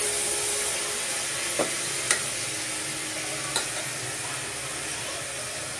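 Sizzling and scraping in a pressure cooker as raw basmati rice is stirred into fried mushrooms and onions with a metal ladle. The ladle knocks against the pot three times, about one and a half, two and three and a half seconds in.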